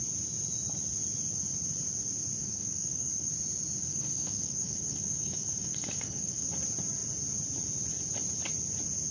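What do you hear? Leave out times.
Steady, unbroken high-pitched drone of a chorus of insects in mangroves.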